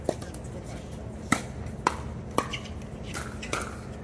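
Pickleball paddles striking a hard plastic ball: a series of about six sharp, hollow pops at uneven spacing, some half a second apart as in a rally.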